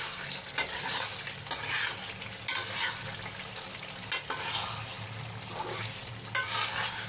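Chicken karahi sizzling in a metal karahi while it is stirred and scraped with a slotted metal spoon, in irregular strokes about once a second, as the yogurt masala is fried down.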